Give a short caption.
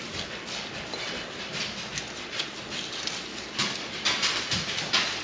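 Sugar-coated roasted cashews being scooped from the pan into a bowl: a run of light, irregular clicks and scrapes.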